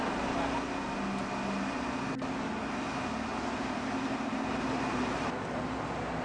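Busy city street: steady traffic noise with a low, even hum, and a single sharp click about two and a half seconds in.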